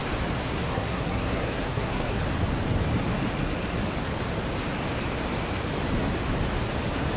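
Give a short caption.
Steady heavy rain, a dense even hiss, with low rumbles of thunder that swell and fade several times.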